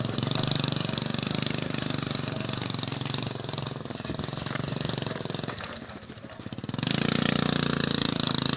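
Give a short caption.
Motorcycle engine running under load as it tows a roped log down a dirt trail.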